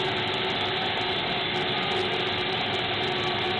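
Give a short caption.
Airport fire truck's engine and foam pump running steadily, heard from inside the cab as a constant heavy drone with a steady hum, while the roof turret sprays foam. A few faint clicks.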